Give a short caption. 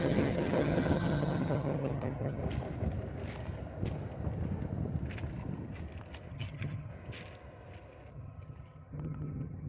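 Freight train tank cars and covered hoppers rolling past close by, their wheels clattering over the rails.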